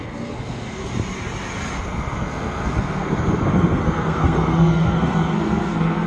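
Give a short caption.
AKSM tram passing close by.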